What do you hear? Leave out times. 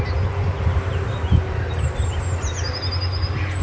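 Birds chirping, with repeated short high falling calls and a few quick trills, over a low steady rumble from a tractor ploughing the field.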